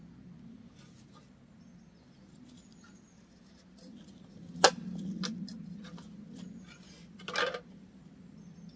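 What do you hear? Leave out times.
Small objects being handled and set down on a wooden chopping block.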